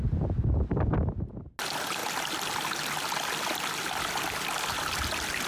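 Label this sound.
creek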